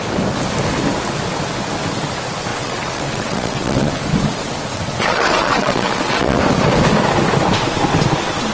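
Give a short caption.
Heavy rain falling steadily.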